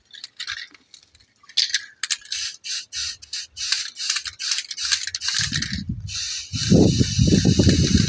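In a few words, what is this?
spray can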